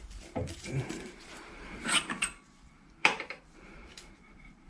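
Arbor press ram being raised off an electric motor's shaft: a few metal clunks and scrapes, with one sharp click a little over three seconds in.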